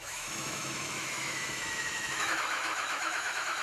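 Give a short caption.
Cordless drill driving a hole saw into hardwood pallet wood.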